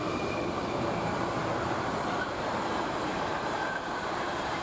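Intermodal container freight train passing close by, behind a Freightliner Class 66 diesel locomotive: the steady noise of the container wagons' wheels running over the rails.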